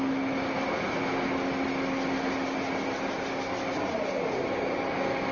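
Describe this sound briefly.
Bullard Dyn-Au-Tape IV CNC vertical turret lathe running: a loud, steady machine hum with several held tones, with coolant flowing onto the part on the table.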